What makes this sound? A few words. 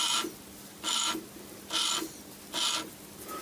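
lathe spindle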